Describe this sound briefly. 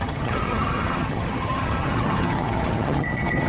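Bicycle riding slowly on a paved path: a low rumble of tyres and light wind on the microphone, with a couple of single clicks.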